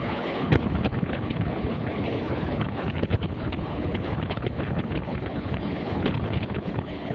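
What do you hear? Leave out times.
Wind buffeting the microphone at the open doorway of a moving train, over a steady rumble of wheels running on the rails, with scattered sharp clicks.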